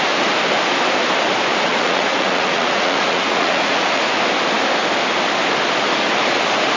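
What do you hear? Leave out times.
Steady, even hiss of sea surf washing onto the beach, with no single wave or passing train standing out.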